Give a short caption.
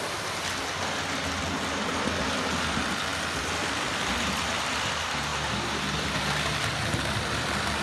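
Hornby 00 gauge model train, an L.M.S. Class 5 locomotive hauling maroon L.M.S. coaches, running on the layout: a steady rushing noise of the wheels on the rails with a low motor hum.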